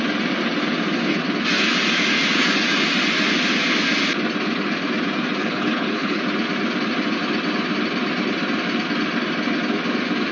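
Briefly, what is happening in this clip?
Heavy truck's engine running steadily.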